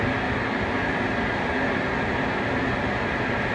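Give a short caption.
Steady background hiss of room noise, even throughout, with no distinct event.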